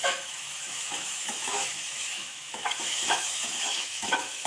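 Chopped onions, peas, tomato and green chillies sizzling as they fry in a metal pan over a gas flame, stirred with a spatula that scrapes and taps against the pan about once a second.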